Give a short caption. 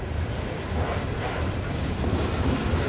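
Freight train hopper cars rolling past at speed: a steady rumble of steel wheels on rail with repeated clicks as the wheels cross rail joints.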